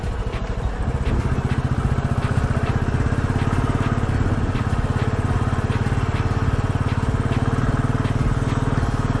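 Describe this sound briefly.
Royal Enfield Classic single-cylinder motorcycle engine running under way at low speed, heard from on the bike.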